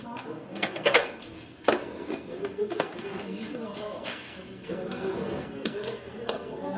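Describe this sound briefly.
Restaurant clatter: dishes and metal spoons clinking in short sharp knocks throughout, over people's voices talking and a brief laugh.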